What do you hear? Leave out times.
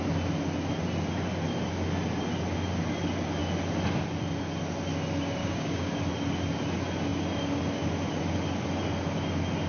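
Heavy diesel machinery running steadily: the engines of a large hydraulic excavator and a wheel loader making a constant low drone.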